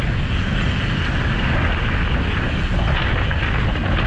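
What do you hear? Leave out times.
Wind buffeting the bike-mounted action camera's microphone as a downhill mountain bike runs down a dirt singletrack, tyres rolling and the bike rattling over bumps with many small knocks.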